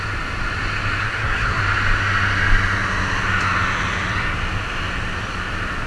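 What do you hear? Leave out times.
Steady wind rush on a helmet-mounted camera's microphone while cycling, mixed with the hiss of expressway traffic alongside.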